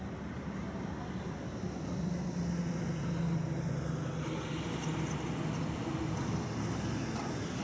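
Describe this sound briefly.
City street traffic: car and truck engines running and passing, with steady road noise.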